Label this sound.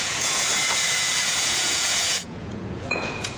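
metal clink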